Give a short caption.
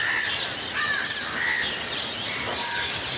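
Many birds chirping and calling without pause, a dense outdoor chorus of short, quick notes.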